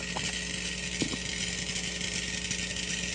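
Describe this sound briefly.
Many mechanical metronomes ticking at once, a faint, dense clatter of ticks, with about half of them already swinging in step as they synchronize on a shared board.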